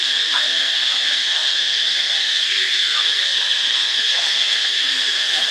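Steady high drone of insects in a forest, with a few faint short calls over it, one falling in pitch about two and a half seconds in.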